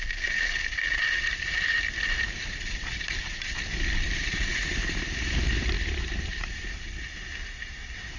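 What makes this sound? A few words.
skis on snow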